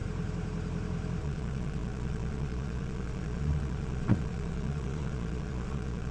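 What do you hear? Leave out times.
An engine idling at one steady, unchanging pitch.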